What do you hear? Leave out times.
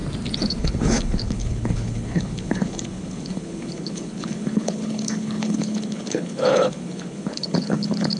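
A Chihuahua gnawing on a chicken foot: scattered small clicks and crunches of teeth on bone and skin.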